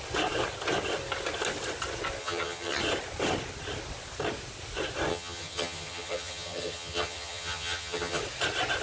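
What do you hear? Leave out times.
Irregular clicks, taps and short scrapes of insect screening being worked into a porch screen frame by hand and with small hand tools.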